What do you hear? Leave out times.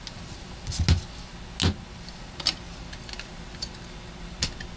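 Scattered clicks and knocks of a plastic stamp positioning tool and card stock being handled on a desk.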